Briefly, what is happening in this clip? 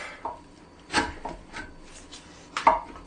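Jaguar 4.2 XK aluminium cylinder head being rocked and eased up its studs off the block: a run of irregular small metal clicks and knocks with rubbing scrapes.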